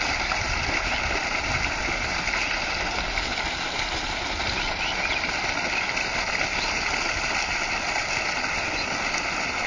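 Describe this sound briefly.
Steady rush and splash of water gushing from the outlet pipe of a 3 HP solar water pump into a flooded field channel.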